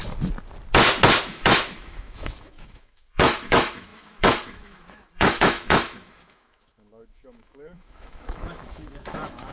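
Semi-automatic pistol fired in three quick strings of about three sharp shots each, between about a half and five and a half seconds in.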